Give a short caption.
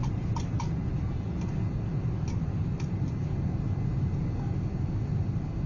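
Steady roar of a Boeing 747's engines and rushing air heard inside the passenger cabin on the landing approach, mostly a deep rumble.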